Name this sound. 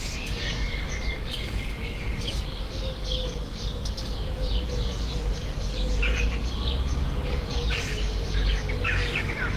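birds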